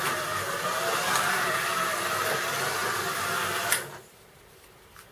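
Scalextric Astra slot car's small electric motor whining as the car laps a plastic track, the pitch wavering up and down with its speed. The sound cuts off suddenly about three-quarters of the way through as the car stops.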